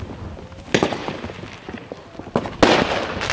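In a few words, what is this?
fireworks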